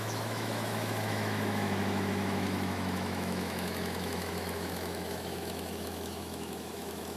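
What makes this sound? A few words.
engine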